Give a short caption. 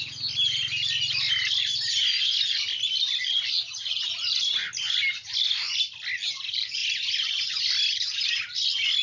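Caged birds chirping and squawking without a break, many high, short calls overlapping in a dense chatter.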